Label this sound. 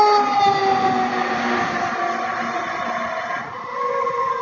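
fire truck siren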